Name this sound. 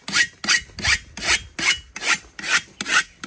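scraping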